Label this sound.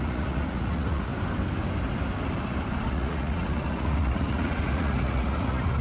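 traffic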